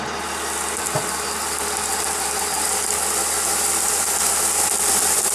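1996 Dodge Ram 2500's 5.9-litre Cummins turbo-diesel idling steadily, with one short thump about a second in.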